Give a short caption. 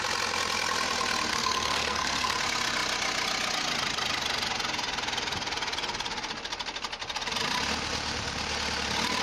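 Ursus farm tractor's diesel engine running close by under load as it hauls a loaded grass-silage trailer over the silage pile.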